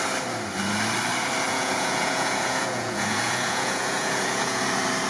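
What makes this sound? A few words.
engine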